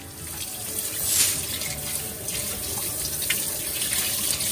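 Kitchen tap running steadily onto a celtuce stem as it is rinsed by hand in a stainless steel sink, the water splashing into the basin.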